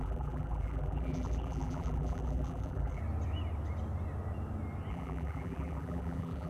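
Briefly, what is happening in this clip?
Birds chirping at dusk.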